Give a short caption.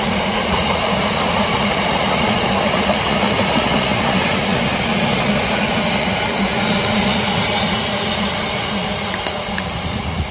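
Freight train passing on the main line.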